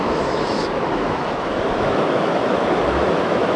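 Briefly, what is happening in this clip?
Steady rushing of a trout stream running high, full of water.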